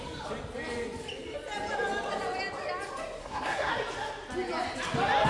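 Overlapping voices of several players and onlookers calling and chattering during a casual football game on a roofed court, growing louder near the end.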